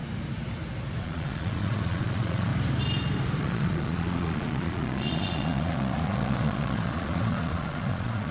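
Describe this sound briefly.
Steady outdoor background rumble and hiss, like distant traffic.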